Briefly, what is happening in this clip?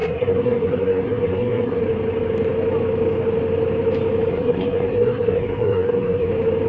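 Inside a Mercedes-Benz Citaro city bus, the engine idles under a steady high hum.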